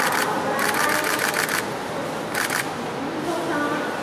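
Camera shutters firing in rapid bursts, about ten clicks a second, in three runs over the first three seconds, with voices in the background.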